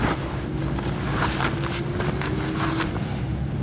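Soft rustling and a few irregular light ticks from someone moving inside a nylon tent, over a faint tone that slowly rises in pitch.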